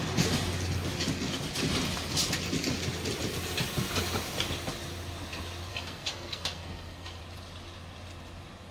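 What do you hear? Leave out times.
Self-propelled rail grinding train approaching and passing close by: a steady low hum with rapid wheel clicks over the rail joints.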